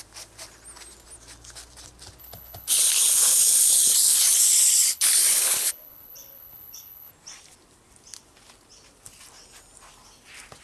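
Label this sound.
spray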